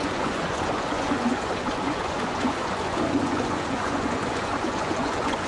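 Shallow river rushing over a rocky bed, a steady, even rush of water.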